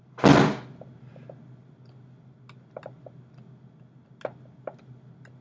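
One loud thump about half a second in, then a few faint light taps and clicks of a stylus on a pen tablet as letters are written, over a steady low hum.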